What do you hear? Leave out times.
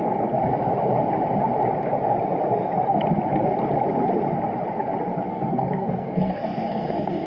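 Muffled underwater rushing.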